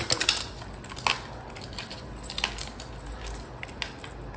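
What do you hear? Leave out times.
Gold-tone metal chain strap of a Dior Caro Heart Pouch clinking in the hands: scattered light metallic clicks.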